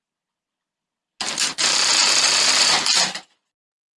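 Industrial bartack sewing machine running one bartack cycle, starting about one and a half seconds in: it begins slowly, then switches to a faster speed for a little over a second of steady stitching, and stops with a short burst of clatter.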